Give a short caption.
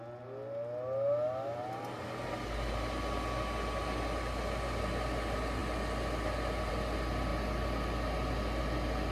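Gas furnace starting a heating cycle.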